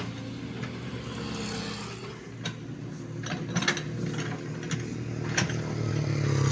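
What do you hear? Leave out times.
Komatsu PC75UU mini excavator's diesel engine running steadily under load while its bucket scrapes soil and stones, with frequent sharp metallic clanks and knocks.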